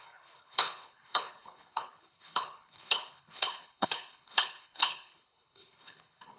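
Kitchen knife sawing through the baked crust of a homemade loaf cake: a rasping scrape on each stroke, about two a second, fainter and sparser after about five seconds.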